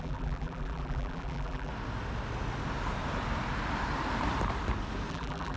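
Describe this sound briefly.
City road traffic: a steady rumble of cars and trucks.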